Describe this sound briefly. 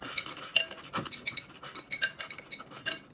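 Chopsticks clicking and scraping against a porcelain bowl as food is shoveled out of it, many quick taps with a faint ring of the bowl.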